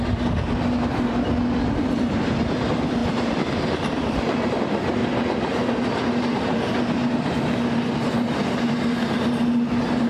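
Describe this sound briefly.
Cars of a long intermodal freight train, double-stack container well cars and trailers on flatcars, rolling past: a steady rumble and wheel-on-rail noise with a steady low hum.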